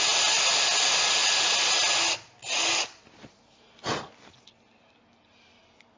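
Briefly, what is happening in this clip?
Cordless drill running steadily as a small bit drills out the broken-off aluminium thread in the mirror mount of a motorcycle's front brake fluid reservoir.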